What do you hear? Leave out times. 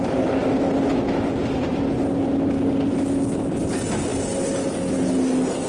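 Passenger train passing close by.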